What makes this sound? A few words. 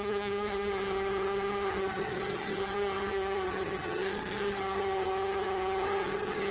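quadcopter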